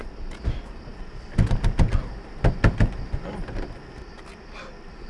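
A cluster of thumps and knocks from a wooden shed's double doors being handled, starting about one and a half seconds in and lasting about two seconds. Steady cricket chirping runs behind.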